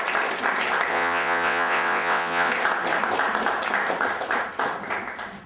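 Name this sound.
applause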